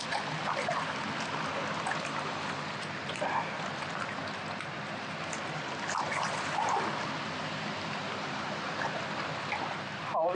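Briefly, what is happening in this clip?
Moving river water trickling and lapping among shoreline rocks, a steady wash dotted with small clicks and splashes.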